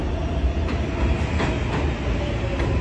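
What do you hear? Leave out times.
A New York City subway train approaching and pulling into an elevated station.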